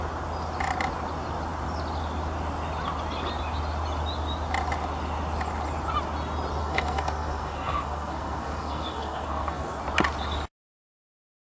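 Waterfowl calling now and then over a steady low hum of outdoor background noise, with a few sharp clicks; the loudest click comes about nine and a half seconds in and the sound cuts off shortly after.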